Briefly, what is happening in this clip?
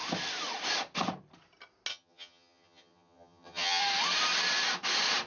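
Cordless drill-driver driving two screws through a gate hinge into a timber post.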